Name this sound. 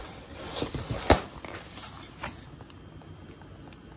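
paper packaging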